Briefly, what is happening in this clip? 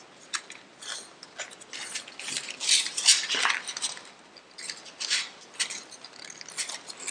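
Tissue-foil origami paper crinkling and rustling as it is folded and pressed into creases by hand, in irregular crackles.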